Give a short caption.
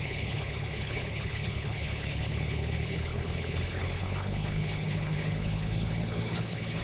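John Deere 3010 tractor engine running close up.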